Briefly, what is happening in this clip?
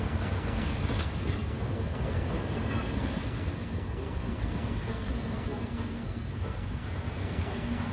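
Freight train cars, covered hoppers and boxcars, rolling past close by: a steady rumble and clatter of steel wheels on the rails.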